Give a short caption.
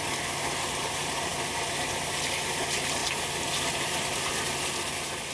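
Vortxrex dryland dredge running steadily: an engine drone under the rushing hiss of water and gravel drawn through the suction nozzle.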